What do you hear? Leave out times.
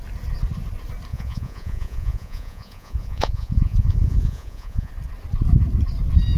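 A litter of puppies suckling from their mother dog.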